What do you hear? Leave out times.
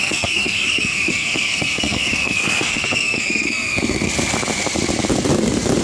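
Night mascletà fireworks.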